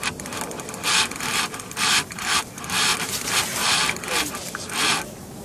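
Fly reel's click-pawl ratchet going in short bursts, about two a second, as line is reeled in on a big carp, stopping about five seconds in.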